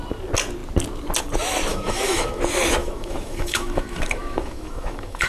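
Close-miked eating by hand: sharp wet clicks and smacks of chewing, with a rustling scrape between about one and a half and three seconds in as fingers gather rice on a banana leaf.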